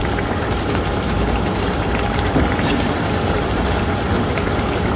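Thick masala egg curry bubbling and sizzling steadily in a pan as it is stirred with a metal spoon, being cooked down until dry.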